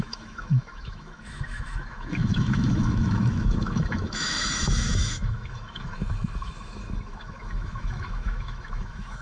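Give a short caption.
Scuba diver breathing through a regulator underwater.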